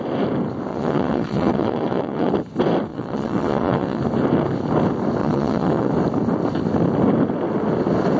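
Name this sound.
snow riding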